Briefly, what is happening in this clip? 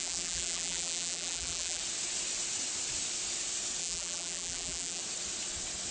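Pieces of koi fish (climbing perch) sizzling steadily as they fry in hot oil in an aluminium karai.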